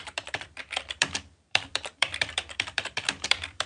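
Typing on a laptop keyboard: quick, irregular key clicks, with a short pause about one and a half seconds in.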